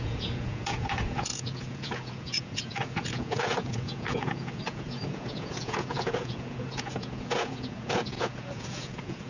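Steel socket and extension bar clinking as they are handled and fitted together: scattered light metallic clicks and taps at an uneven pace, a few ringing briefly.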